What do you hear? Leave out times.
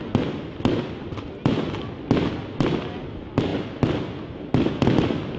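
Fireworks display.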